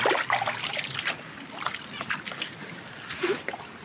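A hand splashing and dabbling in shallow stream water: a quick cluster of small splashes in the first second or so, then a few faint ones near the end.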